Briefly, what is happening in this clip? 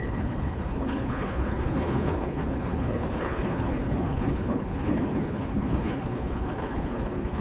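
Overhead bridge crane hoisting and travelling along its rails: electric motors whining over steady machine noise, with scattered clanks and knocks.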